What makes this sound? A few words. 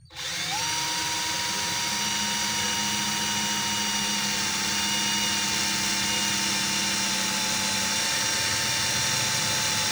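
cordless drill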